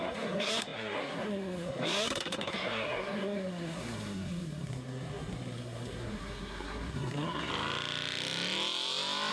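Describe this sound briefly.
Loud Audi V8 exhaust.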